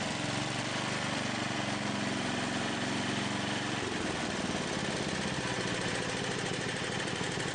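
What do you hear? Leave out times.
Tecumseh HH100 10 hp single-cylinder engine running on a replacement aftermarket carburetor. It runs steadily.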